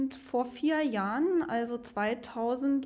ziemendorf - im pferdeparadies
Produktion: Deutschlandradio Kultur/Norddeutscher Rundfunk 2009
Ziemendorf, Germany